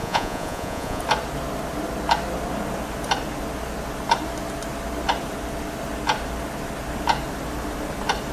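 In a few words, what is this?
clock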